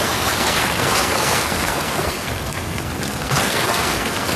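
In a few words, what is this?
ocean waves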